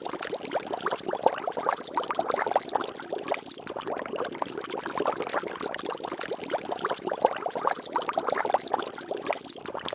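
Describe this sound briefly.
Water bubbling and splashing steadily: a dense, unbroken stream of small liquid pops and spatters.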